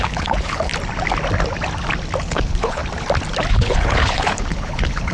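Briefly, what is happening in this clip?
Fast floodwater rushing and splashing against the bow of an inflatable kayak, a dense run of irregular sharp splashes and slaps over a steady rush of water.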